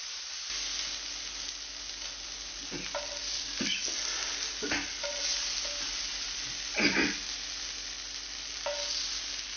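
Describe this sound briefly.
Chopped tomatoes and green chillies sizzling hard in a frying pan on high heat.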